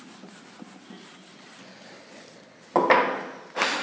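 Two loud rubbing strokes against a classroom board, one about three seconds in and another near the end, over faint room noise.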